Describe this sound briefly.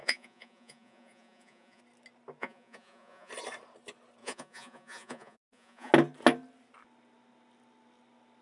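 Steel parts of a Gressel cast-iron machine vise being handled and fitted together: bursts of rapid metallic clicking.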